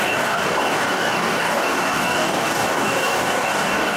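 Steady city street ambience: a continuous wash of traffic and distant city noise with a faint, steady high-pitched tone running through it, and two light clicks within the first second.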